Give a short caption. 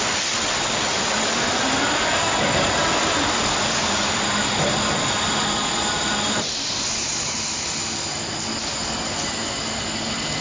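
Christ Genius Vitesse rollover car wash running, a loud steady hiss of spraying water and machinery.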